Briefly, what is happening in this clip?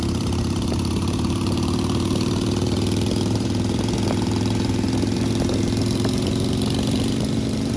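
Harley-Davidson Iron 883's air-cooled 883 cc V-twin running at a steady cruising speed close alongside.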